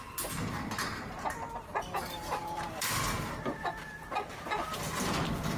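Chickens clucking in short, scattered calls, with small knocks and one sudden loud noise about two and a half seconds in.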